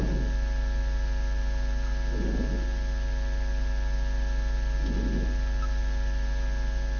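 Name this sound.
mains hum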